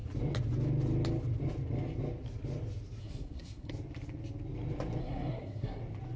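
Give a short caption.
Hands pulling and shaping soft bread dough into balls on a floured cloth.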